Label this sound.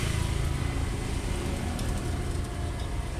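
gas burner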